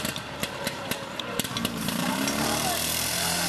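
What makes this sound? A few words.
fire pump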